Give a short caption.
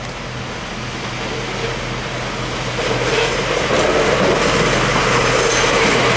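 PESA Link diesel multiple unit passing along the platform, its engines droning and its wheels running on the rails, growing louder as it approaches.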